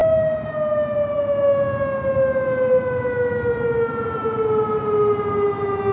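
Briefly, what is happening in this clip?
Federal Signal Modulator outdoor warning siren sounding a loud wail in its scheduled test.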